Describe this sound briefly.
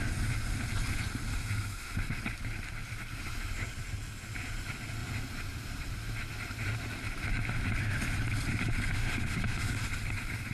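Wind buffeting an action camera's microphone during a downhill ski run.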